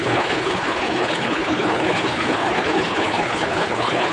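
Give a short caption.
Fast, shallow stream rushing over rocks, a steady even rush of water.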